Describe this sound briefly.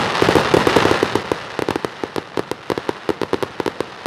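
Aerial firework shells bursting overhead in a rapid barrage of sharp bangs and crackling pops.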